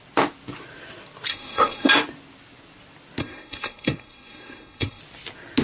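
Plastic case of a VersaMark ink pad being opened and handled against the stencil and table: a scattering of light clicks and knocks, the loudest a little past one and a half seconds in.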